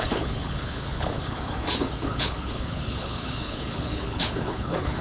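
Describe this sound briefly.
Radio-controlled cars racing on an asphalt oval: a faint whine that rises and falls as cars pass, over a steady low rumble, with short sharp ticks now and then.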